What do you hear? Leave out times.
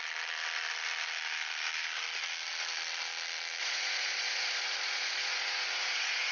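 Electric horse clippers running with a steady buzz as the blades are drawn through the horse's coat in one long unbroken stroke, cutting the straight line of a blanket clip.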